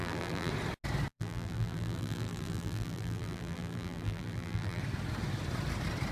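Heavy trucks' diesel engines running, a steady low rumble with road noise. The sound cuts out for an instant twice a little over half a second in, and once near the end.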